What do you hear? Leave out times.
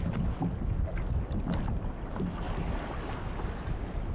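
Wind rumbling on the microphone over water around a fishing kayak, with a few faint knocks.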